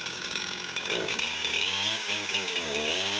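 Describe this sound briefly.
Two-stroke chainsaw fitted with an Alaskan mill frame, running free with no wood in the cut.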